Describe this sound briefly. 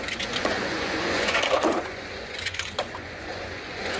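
Plastic toy trucks being rolled over dirt and set down.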